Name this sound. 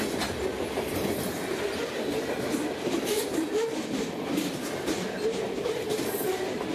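freight train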